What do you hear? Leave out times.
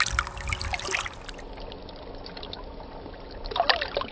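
Water trickling and splashing, with several louder splashes at irregular intervals over a steady low background.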